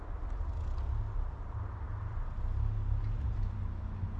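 Pickup truck driving in snow: a steady low rumble of engine and road noise, with a faint steady hum above it.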